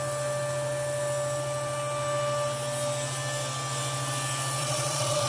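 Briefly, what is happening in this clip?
Powermatic 54HH 6-inch jointer running, its helical cutterhead planing the edge of a rough board.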